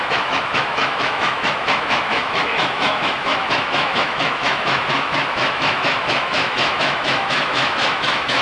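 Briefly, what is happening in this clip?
Nickel Plate Road 765, a 2-8-4 Berkshire steam locomotive, exhausting in a fast, even beat of chuffs with steam hiss as it works toward the crossing.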